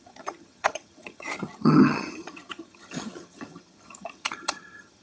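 Small plastic clicks of the buttons on a MindPlace Proteus mind machine being pressed, with light handling noise of the glasses and cable. A brief low grunt about one and a half seconds in is the loudest sound.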